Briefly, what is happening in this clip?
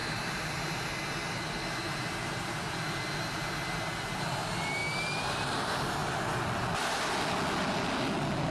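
Jet truck's turbine engine running with a steady high whine while it shoots flame from its exhaust stack.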